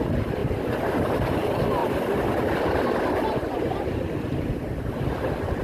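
Small waves washing in over a pebbly shore, with wind buffeting the microphone. The surf swells louder about a second in and eases off a few seconds later.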